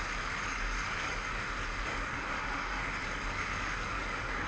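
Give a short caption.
Steady wind rush over a motorcycle-mounted camera's microphone at dual-carriageway speed, with the motorcycle's engine and tyre noise running low underneath.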